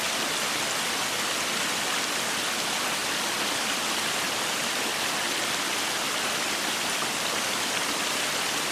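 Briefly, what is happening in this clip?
Shallow rocky stream rushing over stones, a steady, even rush of water.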